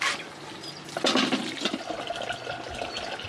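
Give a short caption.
Water running and trickling from an outdoor garden tap.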